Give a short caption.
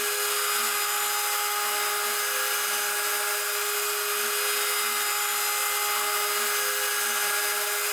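WorkBee CNC router spindle milling 6061 aluminium with an end mill on an adaptive toolpath: a steady high whine over cutting noise.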